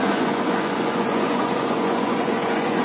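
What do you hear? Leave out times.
Swaraj 855 tractor's turbocharged three-cylinder diesel engine running steadily under load while pulling a disc harrow, with a constant hum that holds the same pitch throughout.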